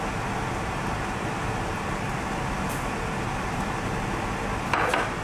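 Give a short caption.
Kitchen clatter over a steady hiss.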